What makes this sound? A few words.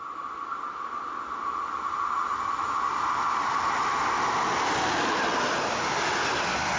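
train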